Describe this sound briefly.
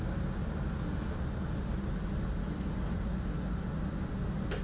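Inside the cab of an NS SGMm Sprinter electric train on the move: a steady loud rumble of the running gear on the track. A few brief high-pitched squeals or hisses cut in.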